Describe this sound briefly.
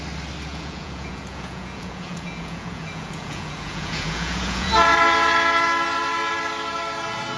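Diesel locomotive air horn sounding at a road crossing.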